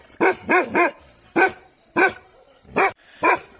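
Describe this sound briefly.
A six-month-old Gaddi (Himalayan sheepdog) barks repeatedly: about a dozen loud barks at an uneven pace, some coming in quick runs of two or three. This is its alarm barking as a guard dog on watch.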